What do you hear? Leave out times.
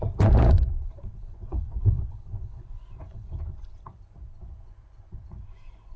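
Kayak paddle strokes splashing, water lapping against the hull and wind rumbling on the microphone.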